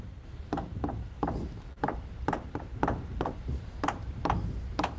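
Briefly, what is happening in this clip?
Chalk tapping and scratching on a blackboard as a formula is written.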